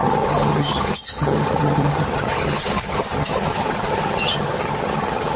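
Caged cockatiels: a brief flutter of wings about two and a half seconds in, with a few short high chirps, over a steady background hum.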